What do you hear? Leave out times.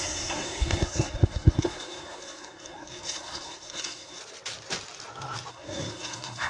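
Gas burner flame hissing steadily as a whole duck is singed over it.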